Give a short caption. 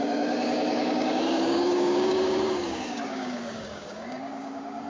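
Sampled semi-truck diesel engine sound played through the RC truck's onboard speaker by its ESP32 sound controller.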